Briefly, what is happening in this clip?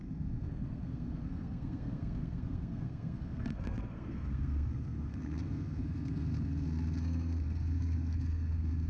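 Off-road vehicle driving, its engine a steady low drone under road rumble.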